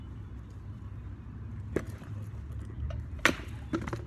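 A few sharp knocks of rattan sword blows landing on shields and armor in armored sparring, the loudest about three and a half seconds in, over a low steady rumble.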